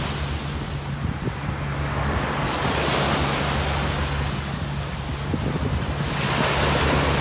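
Small waves washing onto a sandy beach, the wash swelling and fading three times, with wind on the microphone and a steady low hum underneath.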